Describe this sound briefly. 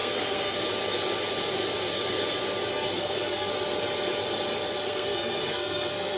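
Large vacuum cleaner running steadily, sucking up dog hair: an even rush of air with a steady motor whine.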